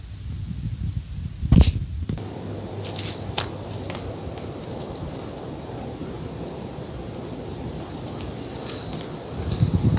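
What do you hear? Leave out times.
A few dull thumps from plastic toy horse figurines being handled and set down on dirt.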